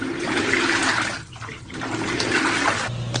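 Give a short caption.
LG Twin Wash Mini pedestal washer agitating a load of clothes in water.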